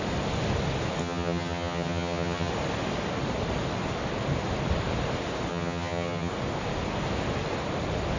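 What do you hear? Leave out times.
Steady rushing of wind and rough sea surf.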